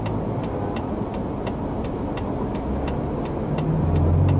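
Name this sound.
turn signal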